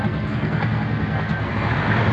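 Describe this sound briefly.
Express passenger train running, heard from inside a coach at an open window: a steady, loud rumble with a low hum and wind noise.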